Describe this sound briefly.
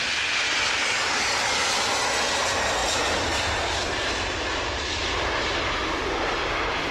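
KLM Boeing 747-400's four General Electric CF6-80C2 turbofans at take-off power on the take-off roll: a steady high whine over a deep rumble, growing louder as the jet comes closer.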